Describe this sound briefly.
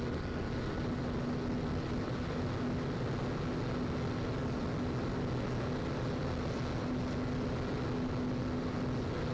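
Aprilia RS 457's parallel-twin engine running hard at full throttle near its top speed, a steady high-revving drone under loud wind rush on the helmet microphone.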